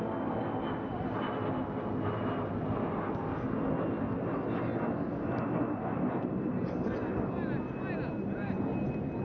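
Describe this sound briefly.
An aircraft passing over, a steady engine drone whose pitch slowly falls throughout, louder than the surrounding field noise.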